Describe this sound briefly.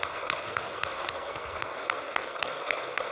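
Audience applauding.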